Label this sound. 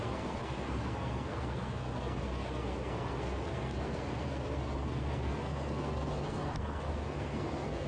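rushing water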